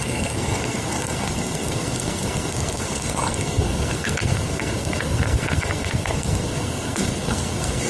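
Water pouring in a thin trickle from a plastic canteen into a metal bushpot, then a string of light clicks and knocks about halfway through, with one sharper knock near the end.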